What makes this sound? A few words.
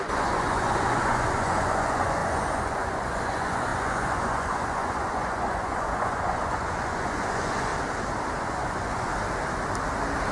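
traffic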